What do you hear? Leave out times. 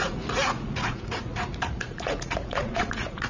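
Steel spoon scraping and pressing blended tomato pulp through a stainless steel mesh strainer.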